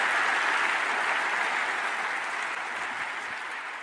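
Large seated audience applauding, the clapping growing gradually quieter.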